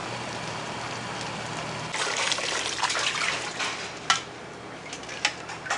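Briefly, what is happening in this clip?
A steady hiss with a faint hum.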